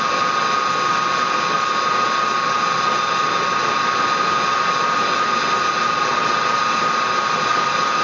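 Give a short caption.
Old Krumrein & Katz wheel bandsaw, about 110 years old and running on oil-filled plain bearings, spinning at full speed without cutting. It makes a steady, unchanging high whine.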